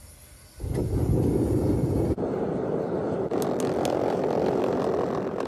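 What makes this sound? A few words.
roar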